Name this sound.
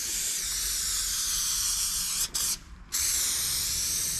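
spray paint can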